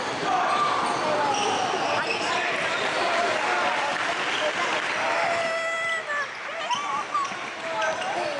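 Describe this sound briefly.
Game sound of indoor basketball: a ball bouncing on the gym floor, sneakers squeaking and indistinct chatter from spectators in a large echoing hall.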